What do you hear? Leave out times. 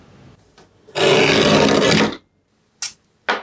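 Rubbing and rasping of a black art portfolio case being handled and opened.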